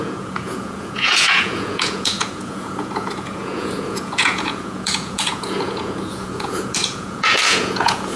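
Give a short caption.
Bauer C 4 Super Super 8 movie camera being handled: irregular clicks and knocks from its parts and controls as it is turned over and worked by hand.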